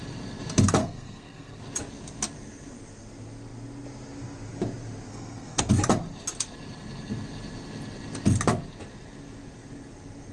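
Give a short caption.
Small metal-turning lathe running with a steady hum, broken by a handful of sharp clunks as its tooling shifts between the drilling and turning of stainless-steel screw blanks.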